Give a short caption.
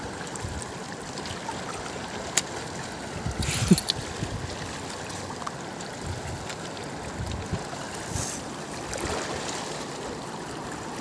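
Steady rush of a flowing river.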